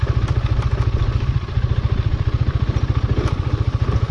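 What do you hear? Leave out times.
Motorcycle engine running at low, steady revs with an even pulsing beat, the bike rolling slowly over a rough gravel road. Scattered light ticks and clatter sit over the engine note.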